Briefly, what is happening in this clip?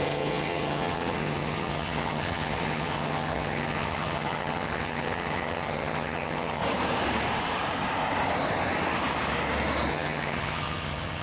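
A line of cycling-race team cars driving past one after another, engines running and tyres on the road.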